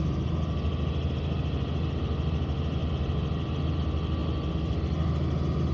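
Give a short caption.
Robinson R44 helicopter's six-cylinder piston engine and rotors running steadily under power as it lifts off and climbs, heard from inside the cabin as a loud, unbroken drone.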